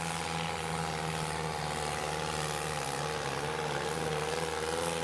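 Zetor farm tractor's diesel engine running flat out under heavy load as it drags a tractor-pulling sled. It holds a steady, loud note that wavers only slightly in pitch.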